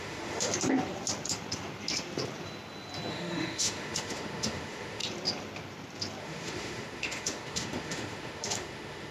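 Close-miked eating sounds: scattered light clicks and smacks of chewing and of food being handled, with one louder click about a second in.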